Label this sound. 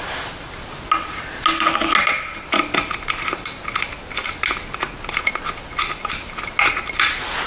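metal parts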